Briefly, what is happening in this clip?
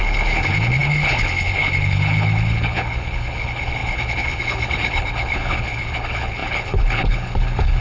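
MEV Rocket track car heard from on board, running hard with loud wind rush.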